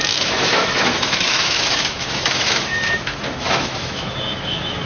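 JCB backhoe loader's bucket crushing a wooden shop front and a pile of planks and debris: continuous crackling and splintering of wood, with several sharp cracks as boards break.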